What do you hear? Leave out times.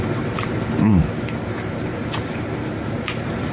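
Close-up mouth sounds of eating saucy chicken wings: small wet clicks and smacks of biting and chewing.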